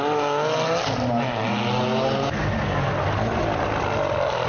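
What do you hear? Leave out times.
Toyota GR Yaris rally car's turbocharged three-cylinder engine revving hard under acceleration. It rises in pitch again and again with quick gear changes, in several separate runs.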